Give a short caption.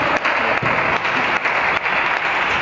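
Table tennis balls clicking off tables and bats, over a steady murmur of voices in a sports hall.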